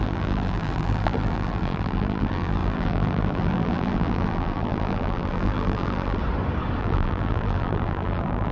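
Road traffic on a town street: a steady mix of engine hum and tyre noise from passing vehicles.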